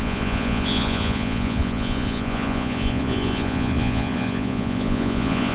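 Ashok Leyland heavy vehicle's diesel engine running under way, heard from inside the cab: a steady drone that climbs slightly in pitch, with faint rattles.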